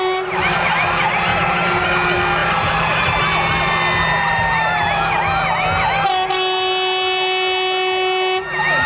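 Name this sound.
fire truck siren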